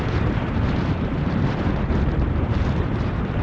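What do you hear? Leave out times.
Wind buffeting an action camera's microphone over a 250 cc dual-sport motorcycle engine running steadily while riding a gravel road.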